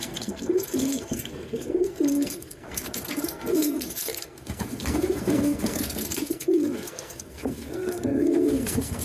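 Domestic pigeons cooing, a string of short low coos repeated throughout, with scattered light clicks.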